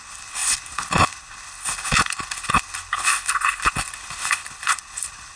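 Cotton fabric being handled and turned right side out by hand: faint, scattered rustles and soft swishes, a few sharper ones near the end.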